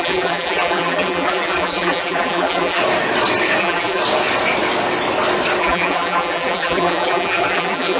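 Steady hissing, rushing noise with a faint low hum under it.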